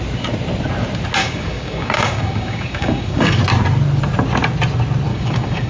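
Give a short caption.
Sharp plastic clicks and knocks from a PC case's black plastic front bezel as it is handled and pressed on against a wooden table. About half a dozen separate clicks at irregular moments.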